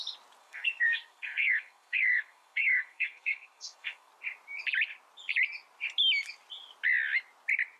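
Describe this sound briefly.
California thrasher singing.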